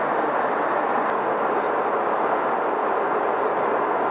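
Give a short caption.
Steady rushing cabin noise inside a Boeing 717 airliner in flight, made by airflow and the jet engines.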